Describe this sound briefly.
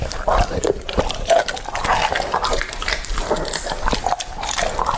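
A Rottweiler licks, smacks its lips and sniffs over a plate of raw chicken, with wet mouth clicks throughout.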